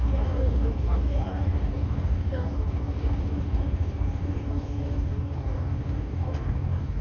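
Passenger van engine running with a steady low rumble and a constant hum.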